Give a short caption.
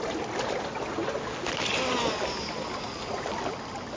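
Small waves lapping at the water's edge.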